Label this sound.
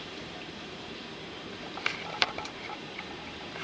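cat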